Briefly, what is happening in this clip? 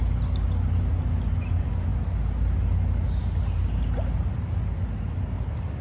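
Outdoor ambience on a wooded creek: a steady low rumble, with faint bird calls now and then.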